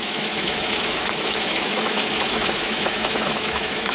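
Sliced onions and bell peppers sizzling in a hot pan: a steady frying hiss with a sharp pop about a second in and another near the end.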